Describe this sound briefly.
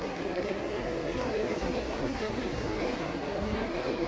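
Steady rush of fast-flowing water in a concrete aqueduct canal, with wind buffeting the microphone in uneven low rumbles.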